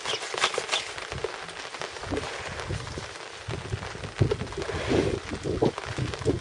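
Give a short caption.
Light rain pattering on a boat, a steady hiss with fine scattered ticks, under irregular low thumps.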